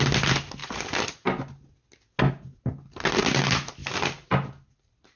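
A deck of oracle cards being shuffled by hand: two long bursts of shuffling, with a few sharp taps of the cards between them.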